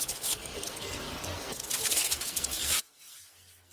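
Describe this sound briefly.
Tape and paper wrapping being peeled and crumpled off a kitchen knife blade.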